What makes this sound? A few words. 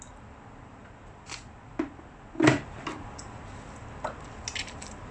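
cling film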